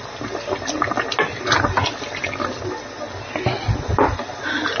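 Wooden spoon gently stirring a pot of chunky fish curry: soft wet sloshing with a few light clicks and knocks, the loudest about four seconds in.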